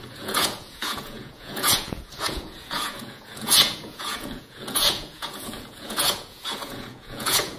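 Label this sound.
hand plane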